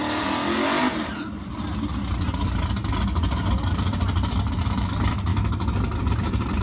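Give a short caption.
Naturally aspirated Fox-body Mustang drag car doing a burnout: the engine is held high with its pitch wavering while the rear tyres spin.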